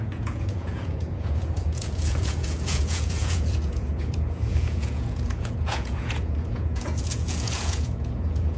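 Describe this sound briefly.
Light rustling and scraping of a utensil on foil-lined baking trays and a plate, in scattered short bursts over a steady low hum.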